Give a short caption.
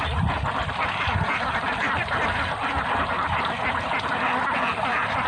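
A large flock of ducks quacking all the time, many calls overlapping into a constant chatter.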